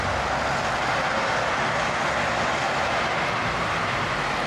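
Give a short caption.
Road traffic: a steady rush of passing cars' tyres and engines that slowly swells and eases.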